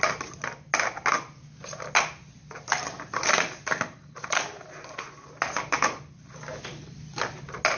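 Blue Speed Stacks plastic sport-stacking cups clacking against each other and the tabletop as they are rapidly up-stacked and down-stacked through the cycle, in quick runs of sharp clicks with brief pauses between pyramids.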